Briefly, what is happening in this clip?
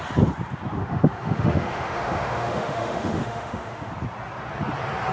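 Highway traffic passing close by: trucks and vans with steady tyre and engine noise.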